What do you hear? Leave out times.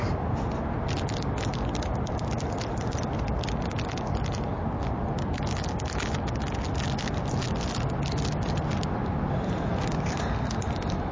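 Irregular crackling and clicking over a steady low rumble.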